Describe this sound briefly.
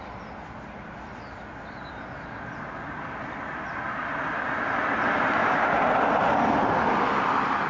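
Two passing vehicles, each a swell of rushing noise that rises and fades away.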